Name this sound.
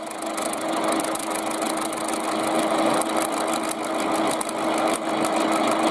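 milling machine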